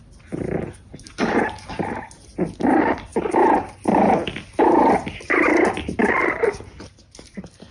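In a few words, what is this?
puppy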